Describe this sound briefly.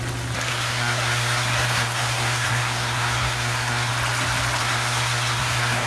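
Food frying in hot oil in a pan, sizzling steadily.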